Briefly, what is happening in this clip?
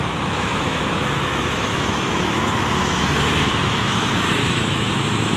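Steady road traffic: cars and motorcycles passing.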